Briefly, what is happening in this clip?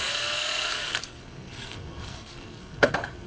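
Ryobi 18V cordless drill/driver with a socket spinning bolts out of a transmission's reverse servo cover in two short bursts. Each burst spins up and winds down. A few sharp metal clicks fall between the bursts.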